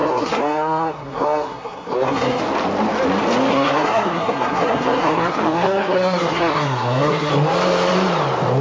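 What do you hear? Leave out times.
Skoda Felicia Kit Car rally engine running hard, its note climbing and dropping with gear changes and lifts off the throttle.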